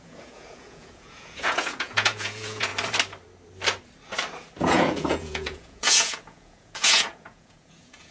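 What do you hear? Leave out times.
Knife forged from a railroad spike slicing through a sheet of paper.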